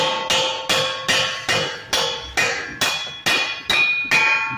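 Hammer blows on the threaded end of a 2008 GMC Acadia's driver-side CV axle shaft, driving the shaft back out through the wheel hub. About eleven sharp strikes, roughly two and a half a second, each leaving a short metallic ring, the last one near the end.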